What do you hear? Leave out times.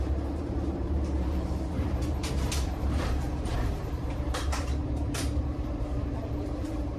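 Heuliez GX 137 city bus heard from on board: the steady low hum of its Iveco Tector 7 diesel engine.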